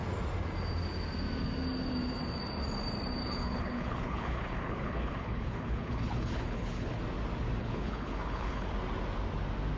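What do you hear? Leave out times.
Road traffic on a city street: vehicles passing in a steady rumble.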